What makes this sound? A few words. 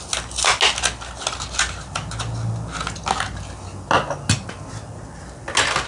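blister pack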